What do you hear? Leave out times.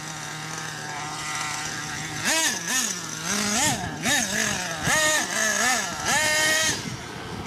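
Radio-controlled monster truck's motor revving in short repeated bursts, pitch jumping up and falling back.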